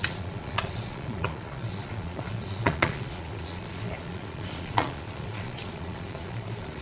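Pork ribs frying in a nonstick wok while a wooden spatula stirs and scrapes them in short strokes for about four seconds. Sharp knocks of the spatula on the pan come as a quick pair about three seconds in and once more about five seconds in, over a steady low hum.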